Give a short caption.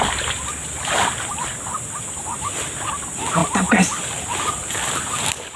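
Small animal calls.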